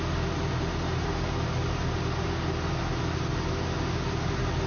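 Haas VF-2SS CNC vertical machining center running steadily, a steady hum and hiss as the spindle turns a chamfer tool that is only lightly touching the edge of the part.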